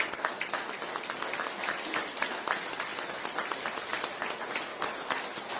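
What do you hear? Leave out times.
Audience applauding, many hands clapping in a dense, continuous patter that eases slightly in loudness.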